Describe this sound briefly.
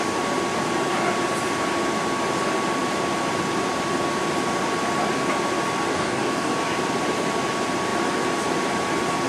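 Cabin noise inside a moving TTC transit vehicle: the steady drone of the running vehicle with a constant high whine.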